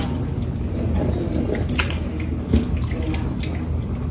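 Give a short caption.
Kitchen tap running into a stainless steel sink as raw chicken pieces are rinsed under it.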